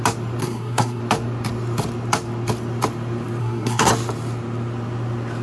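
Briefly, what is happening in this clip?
Chef's knife chopping raw baby spinach on a plastic cutting board.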